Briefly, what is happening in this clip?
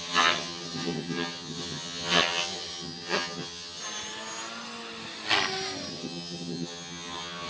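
450-size electric RC helicopter flying overhead: a steady motor and rotor whine that slowly rises and falls in pitch as it manoeuvres.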